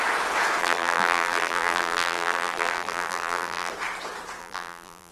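Audience applauding, a dense steady clapping that starts to thin about three and a half seconds in and dies away near the end.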